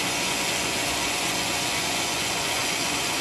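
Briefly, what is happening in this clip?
Homemade band sawmill running steadily, its blade sawing coconut timber.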